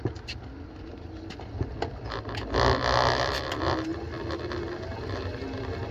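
Wind and road rumble on the handlebar-mounted camera of a RAEV Bullet GT e-bike as it rides slowly, with scattered light clicks and rattles. A louder rush of noise comes about two and a half seconds in, and a faint steady hum runs through the last two seconds.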